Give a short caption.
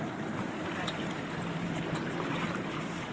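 Motorboat engine running at a steady cruising speed, a low even hum, under the rushing of water in the boat's wake.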